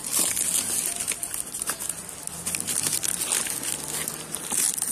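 Clear plastic wrapping and the cardboard of a packed box crinkling and rustling as hands handle it. Sharper crackles are scattered through it, the loudest about half a second in and near the end.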